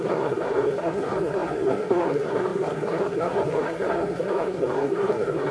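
Steady hiss with a constant hum underneath, unchanging in level.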